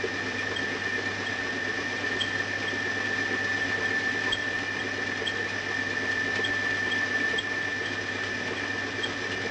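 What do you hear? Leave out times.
Homemade foundry sand mixer running steadily, its pan turning while the roller and plough work green sand mixed with coal dust: a low motor hum with a constant high whine and faint scattered ticking.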